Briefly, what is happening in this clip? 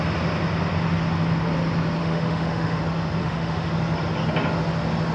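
Hitachi demolition excavator's six-cylinder Isuzu diesel running at a steady drone as its hydraulic shear works the concrete.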